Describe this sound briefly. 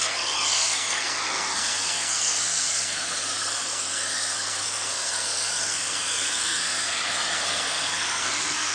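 Vacuum cleaner running, drawing air through its hose and round dusting-brush nozzle as it is worked over a shelf top.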